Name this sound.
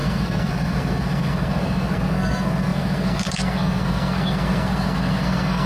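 diesel locomotive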